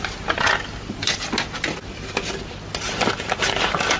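Paper banknotes handled on a wooden tabletop and slid into a clear plastic cash envelope: a string of soft rustles and small taps, busiest near the end.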